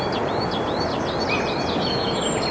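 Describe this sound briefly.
Birds singing in many short high chirps and whistles over a steady outdoor hiss.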